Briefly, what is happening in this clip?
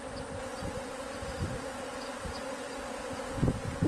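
A swarm of Japanese honeybees buzzing steadily in the air: the mass hum of a swarming colony gathering on a Kinryōhen orchid lure. Irregular low thumps come through the hum.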